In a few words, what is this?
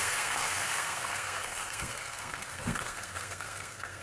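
frying pot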